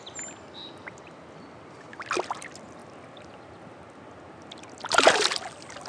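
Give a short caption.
Water splashing as a caught smallmouth bass is held in the shallow river and let go, with a few separate splashes.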